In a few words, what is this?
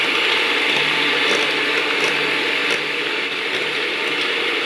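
hand mixer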